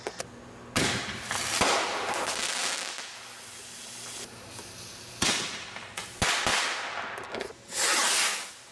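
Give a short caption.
Fireworks.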